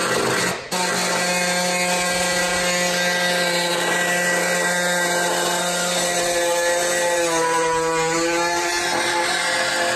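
Pneumatic body saw cutting through the sheet-metal front guard of a Ford Ranger PX for a snorkel opening. It runs steadily with a loud, even whine, stops briefly about half a second in, and its pitch dips and wavers for a moment around seven and a half seconds in as it bites into the metal.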